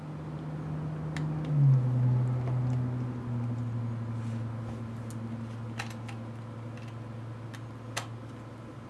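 Small metal clicks of a precision screwdriver and screws against a DSLR's plastic body as its back screws are driven in, a handful of times. Under them runs a steady low machine hum, like a fan, which drops in pitch and swells to its loudest about one and a half seconds in.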